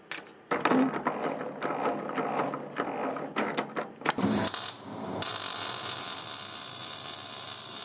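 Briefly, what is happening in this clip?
Workshop metalworking sounds in short cuts.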